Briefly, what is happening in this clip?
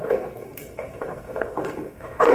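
Thin ABS plastic helmet shell pieces being handled and pressed together: a run of irregular hollow plastic knocks, rubs and creaks.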